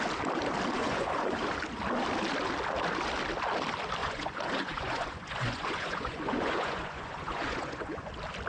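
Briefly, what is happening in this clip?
Shallow seawater splashing and lapping.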